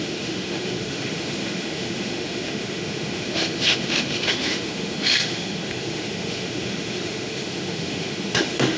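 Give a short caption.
Knife cutting through a bluefin tuna.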